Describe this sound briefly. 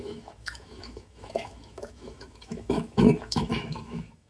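Close chewing of a mouthful of goat meat, okra soup and fufu eaten by hand, a run of small mouth clicks and soft crunches.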